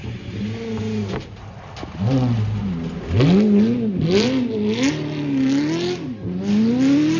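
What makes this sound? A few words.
rally car engine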